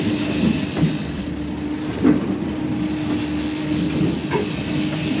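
Twin outboard motors of a catamaran fishing boat running steadily under way, a steady hum over the rush of wind and wake water. A few light knocks come through, the loudest about two seconds in.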